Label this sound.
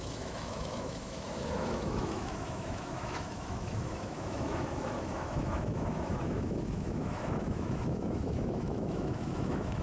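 airplane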